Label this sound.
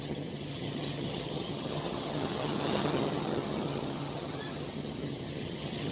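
ocean waves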